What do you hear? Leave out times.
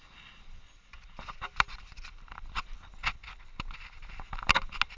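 Hand fumbling over a small action camera's body and microphone.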